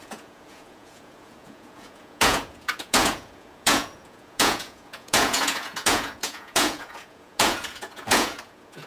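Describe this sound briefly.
Claw hammer striking and smashing a junk stereo.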